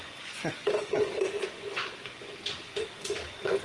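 Irregular clicks, taps and knocks of handling close to a microphone as a power cable is plugged into a battery, with a few louder knocks about a second in.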